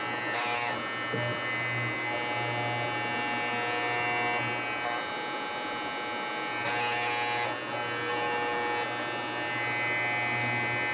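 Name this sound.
hair clipper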